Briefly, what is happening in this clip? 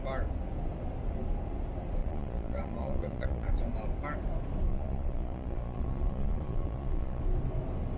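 Steady road and engine rumble heard from inside a semi-truck cab cruising at highway speed, with a few brief voice-like sounds mixed in.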